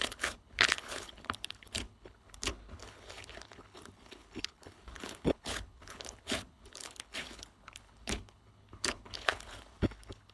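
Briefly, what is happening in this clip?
Glossy slime being stretched, folded and pressed by hands, giving bouts of sharp sticky clicks and crackles separated by short quiet pauses.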